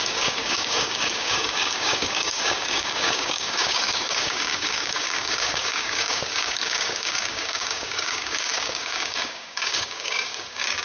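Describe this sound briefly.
A 1-inch auger bit turned by a hand brace boring into a wooden block: a continuous rasp made of a dense run of small clicks as the bit shaves the wood.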